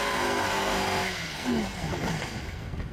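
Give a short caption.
Single-seater racing car's engine heard from an onboard camera.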